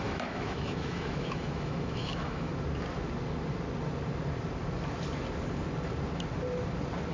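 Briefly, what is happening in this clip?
Steady background noise of a pottery studio.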